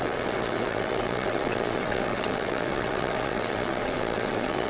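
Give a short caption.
Steady mechanical hum of indoor ventilation equipment, with a handful of short, light clinks of tableware scattered through it, the first as a ladle dips into a soup bowl.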